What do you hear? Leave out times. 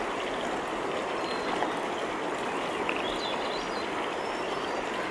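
Steady rushing of flowing creek water, with a few faint, short high chirps now and then.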